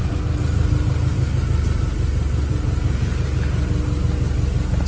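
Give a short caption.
A steady low hum.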